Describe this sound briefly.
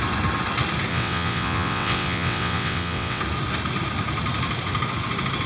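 Steady road traffic noise with vehicles passing, and a few brief high beeps now and then, typical of horns.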